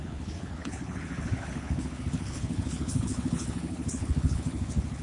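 Busy city road traffic, cars and motorbikes running close by, heard as a steady low rumble.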